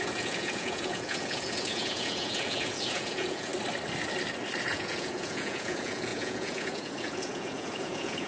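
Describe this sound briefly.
Water pouring steadily from a stone spring spout into a basin.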